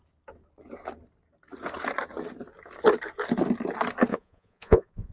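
Scraping and knocking from things being handled, a few light knocks at first, then a stretch of rough scraping, a sharp click and a heavy low thump near the end.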